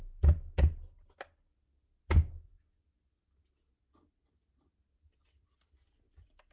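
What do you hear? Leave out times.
Parts of a Makita 1805B beam planer being handled and fitted back together on a bench: bunches of sharp knocks and heavier clunks as the metal body, armature and motor housing are set down and seated, with quiet gaps in between.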